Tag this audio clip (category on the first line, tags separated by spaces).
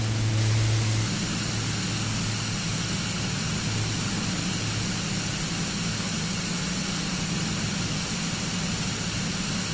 Soundscapes > Nature
meadow nature natural-soundscape